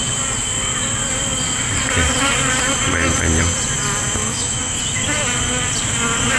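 Asian honey bees (Apis cerana) buzzing at their nest in a hollow tree trunk: a faint background hum, with single bees buzzing close past a few times.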